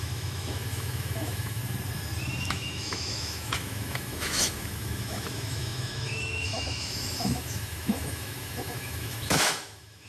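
A PCP air rifle fires one shot about nine and a half seconds in: a single sharp, loud crack. The chronograph clocks the shot at about 1,124 fps. A few lighter clicks and knocks come earlier.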